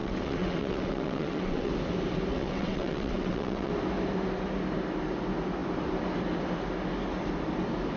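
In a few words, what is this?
jet engine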